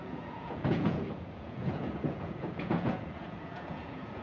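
Running noise of a C151B MRT electric train, heard from inside the car: a steady rumble of wheels on rail, with a cluster of loud clunks about half a second in and again near the end.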